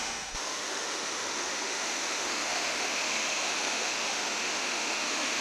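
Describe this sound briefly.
Steady rush of a muddy, rain-swollen monsoon stream pouring over flat rocks and small cascades.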